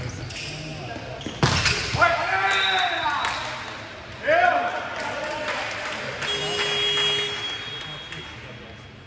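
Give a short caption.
Indoor volleyball match in an echoing sports hall: players calling out and shouting, and a volleyball bouncing and being struck.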